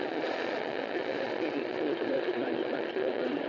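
BBC World Service speech on 7300 kHz shortwave coming from a Radiwow R-108 portable receiver's speaker, indistinct under steady static hiss from weak reception on the telescopic antenna.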